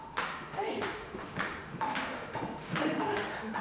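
A ping-pong ball tapped on a paddle at an even pace, about two taps a second, each a short, sharp click.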